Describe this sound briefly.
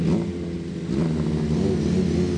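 Sport motorcycle engines revving as the bikes ride off.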